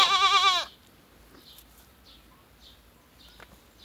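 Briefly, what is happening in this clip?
Goats bleating, about nine calls with a wavering pitch.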